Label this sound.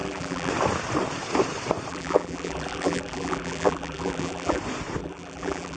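horse hooves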